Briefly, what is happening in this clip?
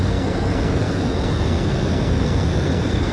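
Electric motor and propeller of a ParkZone Corsair foam RC plane heard from an onboard camera: a steady high whine over loud rushing air.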